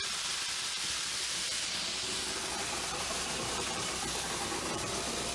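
Satake Evolution optical colour sorter running on popcorn: kernels pouring down its chutes with a loud, steady rushing hiss over a low machine hum.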